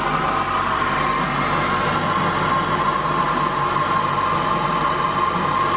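Cadillac ATS 2.0-litre turbocharged four-cylinder engine, fitted with a ZZP cold air intake and throttle body, idling loudly and steadily just after a cold start.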